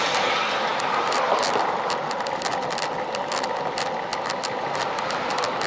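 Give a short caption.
Road bike rolling along coarse asphalt: a steady tyre and road hum with constant small rattling clicks.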